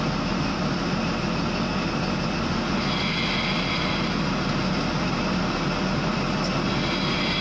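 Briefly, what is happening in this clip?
Steady diesel engine and running noise heard from inside the cab of a Class 43 HST power car as the train moves.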